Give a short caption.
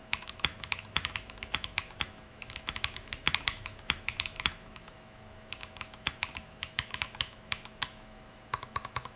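Typing on a custom mechanical keyboard fitted with lubed Durock POM linear switches on a POM plate: a quick stream of key strokes in runs, with a couple of short lulls.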